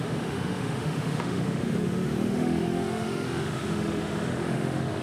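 Street traffic: a motor vehicle's engine passes close by, loudest about two to three seconds in.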